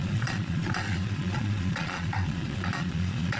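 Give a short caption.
A black slotted spatula clicks and scrapes against a nonstick frying pan as crumbled salted egg yolk is stirred.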